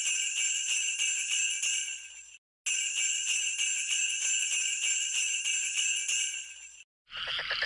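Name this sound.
sound effect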